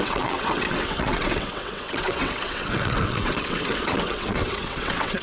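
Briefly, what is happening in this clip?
A mountain bike ridden along a dirt trail: a steady rushing noise from the ride, with frequent sharp knocks and rattles from the bike over rough ground.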